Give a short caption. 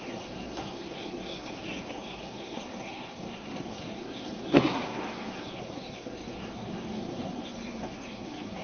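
Wetland outdoor ambience: many small bird chirps and calls over a steady high-pitched hum and a low hum.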